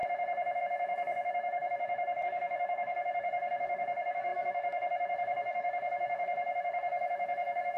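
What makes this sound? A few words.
warning bell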